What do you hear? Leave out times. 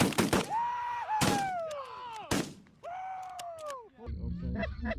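A rapid volley of many shotguns firing together at a flock of Canada geese, with the geese honking through and after the shots.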